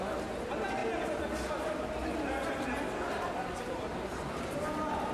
Basilique de Saint-Denis, Saint-Denis, France - Metro Saint-Denis Basilique & Carrefour
This recording is one of a series of recording mapping the changing soundscape of Saint-Denis (Recorded with the internal microphones of a Tascam DR-40).